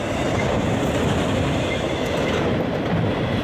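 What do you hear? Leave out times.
Autorack freight cars rolling past at speed, steel wheels clattering over the rail joints with some wheel squeal.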